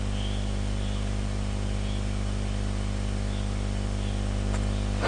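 Steady electrical mains hum with a faint hiss. A brief noise comes near the end.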